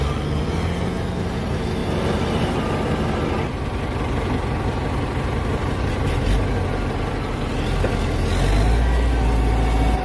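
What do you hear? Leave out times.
Tractor diesel engines running under load in mud, a steady low engine drone.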